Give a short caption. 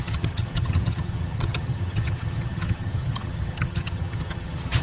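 Typing on a computer keyboard: irregular key clicks of a shell command being typed, over a low steady hum.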